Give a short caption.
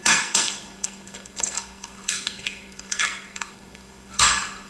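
Eggs tapped against the rim of a porcelain bowl and cracked open.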